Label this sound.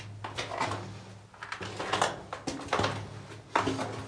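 footsteps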